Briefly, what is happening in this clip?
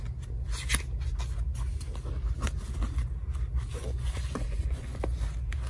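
Hands handling planner covers: a clear plastic jelly cover and a planner book rustling, scraping and clicking as they are slid into a leather cover.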